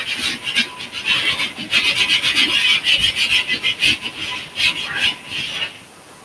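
Sandpaper rubbed by hand over a wooden banjitar neck: faint, quick back-and-forth scratching strokes that stop about five and a half seconds in. The sanding smooths wood filler and dowel plugs ahead of staining.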